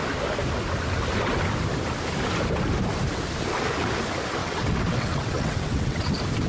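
Gusty wind buffeting the microphone, with small waves washing and lapping onto a sandy shore.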